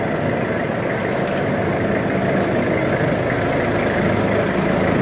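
A van's engine running as the van rolls slowly toward the listener, growing gradually louder.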